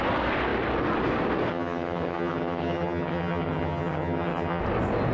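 Steady jet engine noise from Blue Angels F/A-18 Super Hornet fighter jets flying over the airfield.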